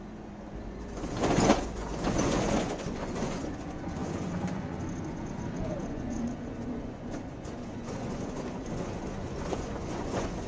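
Mercedes O405N city bus's diesel engine running at low road speed, heard inside the cab. A loud clattering rattle from the bus comes about one and a half seconds in and lasts around a second and a half.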